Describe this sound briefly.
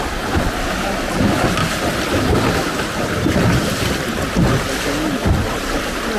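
Steady rush of river water with wind buffeting the microphone, and a few short knocks.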